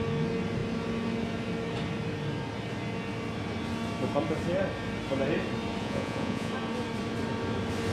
Prinzenallee, Soldiner Kiez, Wedding, Berlin, Deutschland - Prinzenallee, Berlin - In the bakery at the corner Biesenthaler Straße
Beim Flyer-Verteilen in der Bäckerei, Prinzenallee Ecke Biesenthaler Straße.
Berlin, Germany